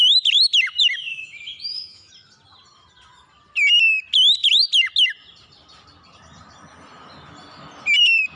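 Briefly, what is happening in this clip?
An Oriental magpie-robin singing loud whistled phrases of quick rising and falling notes.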